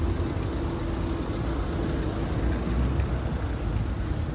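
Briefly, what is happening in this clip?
Steady road traffic noise.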